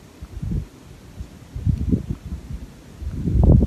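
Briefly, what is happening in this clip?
Handling noise from an AR-style pistol being readied: irregular low thumps and rustling with a few light clicks.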